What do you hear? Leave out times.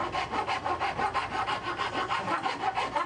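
Hand file rasping along the edge of an oak board in quick, repeated back-and-forth strokes.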